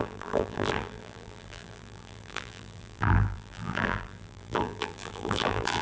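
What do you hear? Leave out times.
Pots, pans and bowls packed in a dishwasher rack knocking and clinking as they are handled, about ten sharp knocks in three clusters, some with a short metallic ring.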